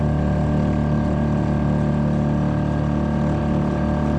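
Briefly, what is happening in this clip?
Suzuki DF2.5 four-stroke outboard running steadily under way.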